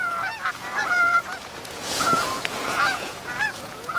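A flock of geese honking, many short calls overlapping, several a second.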